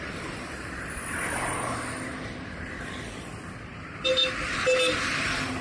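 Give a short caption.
Highway traffic going by: cars and heavy trucks passing one after another in a steady wash of road noise.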